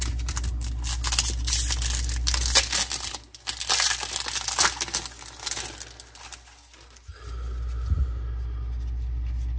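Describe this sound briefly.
Foil wrapper of a baseball card pack being torn open and crinkled.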